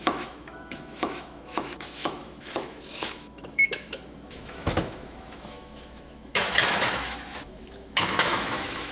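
Chef's knife chopping potatoes on a plastic cutting board, about two cuts a second, then a short beep from an electric range's keypad as the oven is set. Later a thud and two noisy rushes of about a second each as a baking tray is slid into the oven.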